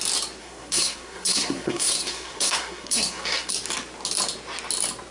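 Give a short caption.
A child's fingers scratching, tapping and picking at a paper-wrapped cardboard gift box, still held shut by tape: a run of irregular small scratches and clicks.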